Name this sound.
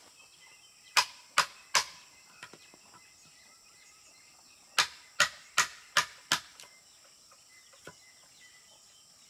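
hammer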